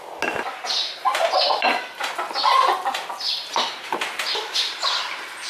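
A wooden spatula stirring rice and egg in a glass bowl, scraping and knocking against the glass, with a few sharp knocks, the loudest about one and a half seconds in.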